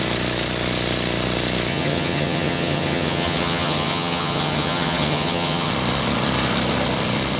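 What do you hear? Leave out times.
Heavy diesel construction machinery running steadily.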